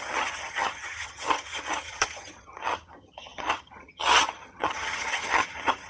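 Block ice thickly coated in matcha tea powder being bitten and chewed close to a clip-on microphone: a quick, irregular run of sharp crunches, with one louder crack about four seconds in.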